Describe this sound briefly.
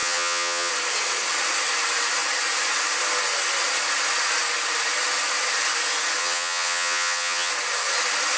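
Table saw running and cutting into wooden workpieces for joinery.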